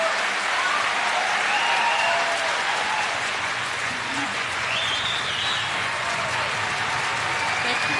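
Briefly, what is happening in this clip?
Large audience applauding with scattered cheers and whoops.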